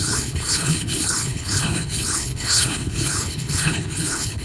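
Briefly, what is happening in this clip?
Knife blade scraping in quick, short sharpening strokes across the 2000-grit side of a Venev bonded diamond stone.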